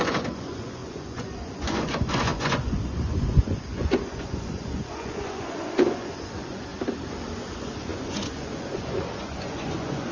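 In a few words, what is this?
factory machinery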